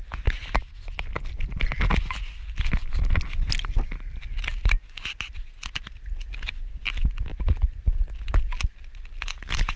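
Close handling noise: irregular knocks, scrapes and rubbing from hands and clothing against the camera, with a denser stretch of scraping near the end.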